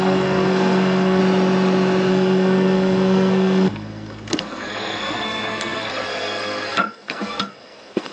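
Tiller outboard motor on an aluminium jon boat running steadily under way. About three and a half seconds in it drops to a lower, quieter idle, and it shuts off a few seconds later, followed by a few light knocks.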